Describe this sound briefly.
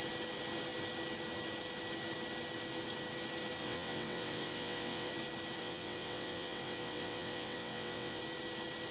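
Turboprop aircraft in flight: a steady engine and propeller drone with a constant high whine over it.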